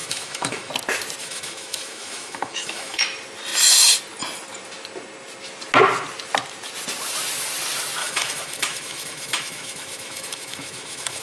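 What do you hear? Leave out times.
Paper tissue rubbing and wiping over a small test piece on a workbench, with scattered light clicks as it is handled.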